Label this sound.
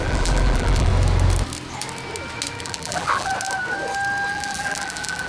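rooster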